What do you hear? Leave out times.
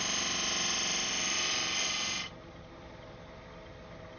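Benjamin's Best 2 mm beading tool cutting into a spinning wood blank on a Robust lathe.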